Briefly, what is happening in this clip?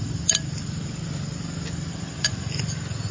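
Night insects, likely crickets, chirping steadily in a high band, over a low steady hum. A metal spoon clicks against a bowl a few times.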